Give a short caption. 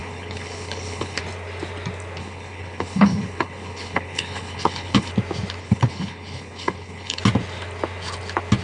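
Wooden chopsticks clicking and knocking against a ceramic bowl as food is picked up and eaten, in irregular sharp clicks, a few of them louder. A steady low hum runs underneath.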